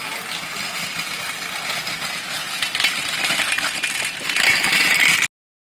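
Small three-wheeled kick scooter's plastic wheels rolling and hissing over wet tarmac, growing louder as it comes closer, with a few rattling clacks. The sound cuts off suddenly near the end.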